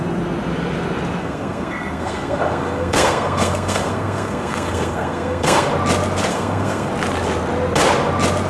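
A package wrapped in plastic air-cushion packing smacking down onto a concrete sidewalk, followed by a few light bounces and crinkles. The sharp impact comes three times, about two and a half seconds apart.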